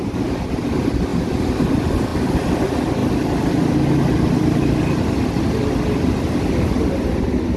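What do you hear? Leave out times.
Storm-driven sea surf breaking against the shore in strong wind: a steady low roar.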